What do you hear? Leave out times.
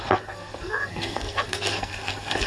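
Cardboard product box being opened and handled.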